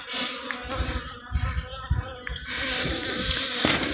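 Honeybees buzzing faintly and steadily at the hive entrance, a colony stirred up by the entrance being cleaned out, with a few soft low bumps.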